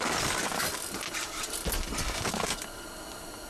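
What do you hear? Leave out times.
Rustling and clattering of clothing and fishing gear as an ice angler jerks his rod up to set the hook and stands up, in a string of short noisy bursts and clicks.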